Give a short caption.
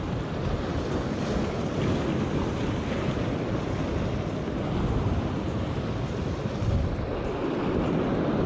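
Sea swell washing and surging against a rock ledge, with some wind on the microphone.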